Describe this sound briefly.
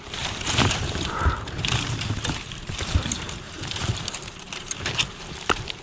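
Scraping, rustling and many small knocks and clicks of a person clambering up a rock face.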